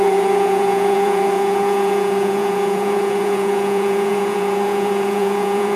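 Stick blender running at a steady speed with its head submerged in thickening liquid-soap batter: a constant, even motor hum with the blade churning the mixture as it is blended toward soap paste.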